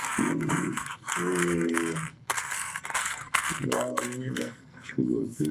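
Loose plastic LEGO bricks clattering and rattling as a hand sifts through a paper bowl of pieces, a thick run of small clicks, with brief low voice sounds a few times in between.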